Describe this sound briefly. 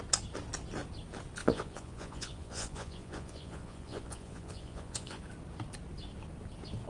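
Close-up chewing and biting of raw, crisp vegetables: many sharp, irregular crunches all through, over a low steady hum.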